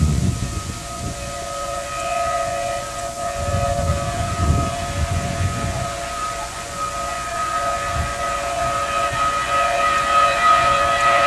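Outdoor tornado warning siren sounding faintly, several steady tones together that swell and fade as it carries. Gusts of wind buffet the microphone with a low rumble during the first half.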